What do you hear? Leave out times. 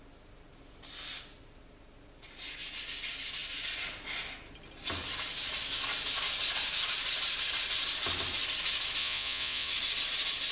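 600-grit sandpaper rubbed back and forth by hand over an etched Damascus steel knife blade in quick, even strokes, cleaning off the etch residue between etching baths.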